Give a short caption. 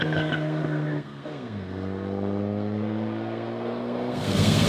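A string of tuned diesel cars accelerating hard away one after another under heavy throttle, the kind of run that sends out black smoke.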